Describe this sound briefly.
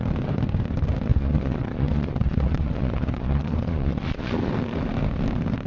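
Display fireworks firing in a dense, unbroken barrage of overlapping bangs and crackles over a heavy low rumble.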